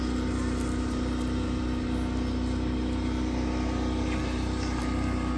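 A motor running steadily in the background, a constant unchanging hum.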